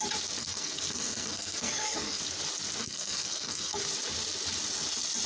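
Sliced chathail gourd and onions sizzling in oil in a nonstick pan while a spatula stirs them to mix in the salt, with scattered scrapes and light taps of the spatula against the pan.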